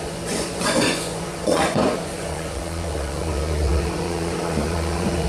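A plastic wood-glue bottle and wooden boat parts being handled: a few light knocks and clacks, the sharpest about two seconds in, followed by a steady low rumble.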